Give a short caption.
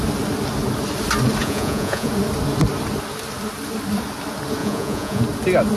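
A large swarm of giant honey bees buzzing densely around their open comb as it is smoked for harvesting.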